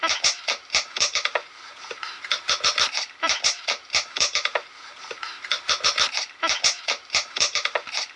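Kitchen knife chopping on a cutting board: quick, even strokes at about five a second, in short runs with brief pauses between them.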